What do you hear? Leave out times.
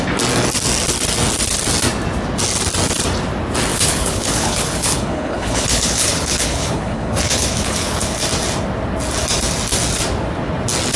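Stick arc welding on a truck bed's steel floor plate.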